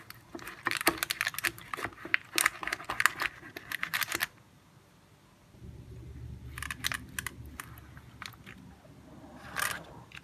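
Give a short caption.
Knife and metal cake server cutting through a baked cheesecake's crust and scraping and rustling on the parchment paper beneath, in several bursts.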